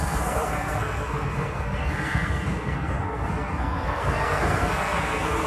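Steady rumble of road traffic passing close by, with no distinct events.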